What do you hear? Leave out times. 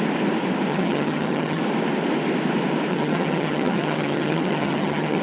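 Steady rush of water pouring over a low dam and churning in the pool below.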